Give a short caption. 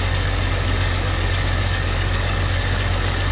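Jeep Cherokee's replacement 4.0-litre inline-six engine idling steadily, heard from the open engine bay, on its first run after the engine swap.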